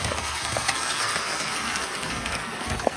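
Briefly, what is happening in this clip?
HO scale model diesel locomotive running on the track: the small electric motor and gears whir and the wheels clatter on the rails, with scattered clicks.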